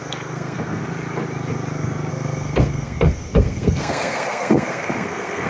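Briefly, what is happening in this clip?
SUV doors slamming shut.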